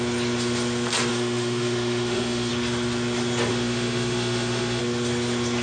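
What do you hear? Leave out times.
Submersible pump in the nutrient reservoir running with a steady mains hum as it floods the hydroponic table.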